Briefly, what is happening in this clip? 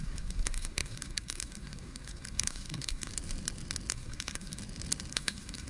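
Bonfire crackling steadily: a dense run of small pops and snaps over a low rush of burning.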